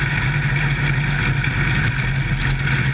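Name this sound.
race car engine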